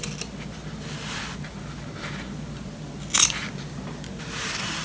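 Scissors cutting stiff felt: a few quiet hissing cuts and a sharp snip about three and a half seconds in, the loudest sound.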